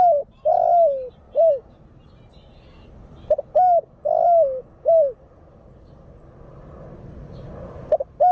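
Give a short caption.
Male spotted dove cooing.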